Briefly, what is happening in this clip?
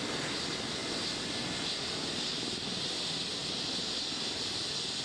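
Twin-turbine ADAC rescue helicopter running on the ground with its rotor turning before take-off: a steady high turbine whine over the rotor's sound.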